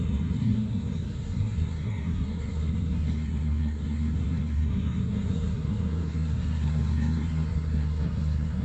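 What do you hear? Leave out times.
Diesel engine of a Volvo crawler excavator running steadily at working revs.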